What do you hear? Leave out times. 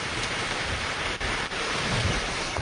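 Steady, even rushing noise filling the audio line, with a few faint low thumps, and no speech.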